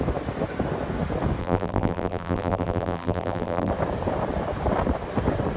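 Large engine lathe running as it turns a forged aluminium disc: a loud, dense, steady rumbling machine noise.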